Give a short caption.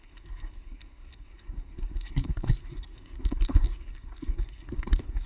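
Mountain bike rolling down a rough dirt trail: tyre noise, bike rattle and sharp jolts from bumps, with wind rumbling on the camera microphone.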